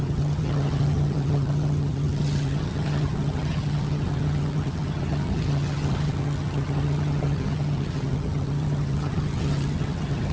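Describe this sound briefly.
Boat engine running steadily with an even low drone, with water and wind noise over it.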